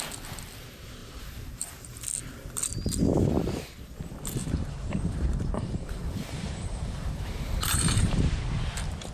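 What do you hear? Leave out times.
Wind noise on the microphone and handling rustles while a caught bass is unhooked.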